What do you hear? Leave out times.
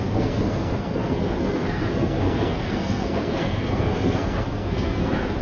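Steady running noise of a train or metro car heard from inside the carriage, with scattered clacks of the wheels over the rails.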